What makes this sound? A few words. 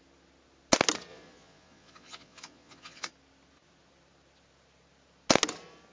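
air rifle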